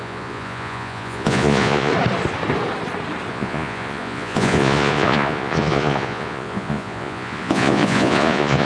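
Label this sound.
fireworks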